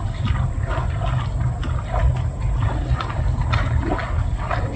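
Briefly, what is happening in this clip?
Water buffalo grazing close by: many short, irregular crunches of grass being torn and chewed, over a steady low rumble.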